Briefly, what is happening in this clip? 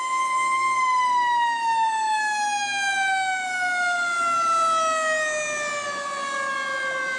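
Fire truck siren: one long wail that rises briefly.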